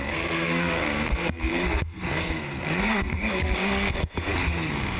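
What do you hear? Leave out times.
Motocross dirt bike engine revving hard and easing off again and again as it accelerates and shifts along a dirt track.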